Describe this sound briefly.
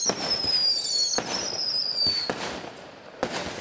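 Klasek Turtle Burger 25-shot fireworks cake firing: a long run of shots and bursts.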